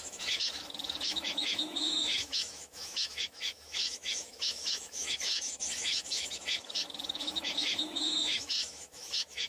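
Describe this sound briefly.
Snipe calling.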